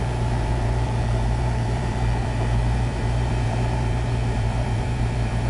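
Carrier dual-circuit rooftop air-conditioning unit running, its hermetic compressors and condenser fan making a steady low hum, heard close up.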